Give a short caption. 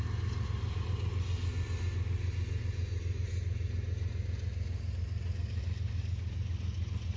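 Manifest freight train rolling past at close range.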